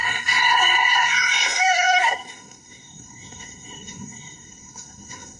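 A rooster crowing once, a cock-a-doodle-doo about two seconds long starting about half a second in, its last part held on a steady lower pitch.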